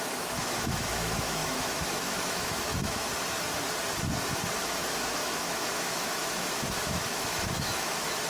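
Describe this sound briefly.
Steady fan-like background noise, with scattered soft knocks and bumps from handling a hand mirror and mascara wand.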